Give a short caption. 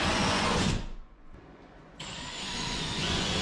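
Cordless drill with a hole saw cutting through an OSB ceiling panel for a recessed spotlight. It runs in two spells.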